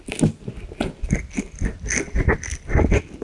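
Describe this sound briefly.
Fingers rubbing, pressing and tapping on the silicone ear of a binaural ear-shaped microphone, giving close, irregular crackly and crunchy rustles. In the first part a palm cups and presses over the ear, adding muffled low thuds; after a short lull, the fingertips rub inside the ear with finer, higher crackles.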